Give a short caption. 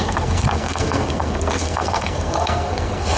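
Irregular light clicks and crunches of footsteps and movement over rocky ground.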